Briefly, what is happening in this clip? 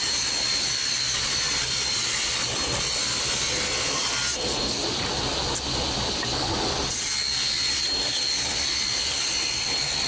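Table saw running while a strip of aluminum hood panel is trimmed on it: a steady, loud cutting noise.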